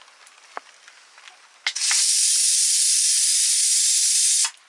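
Steam hissing hard and steadily out of a metal cooking pot on a wood fire, starting a little over one and a half seconds in and cutting off suddenly about three seconds later.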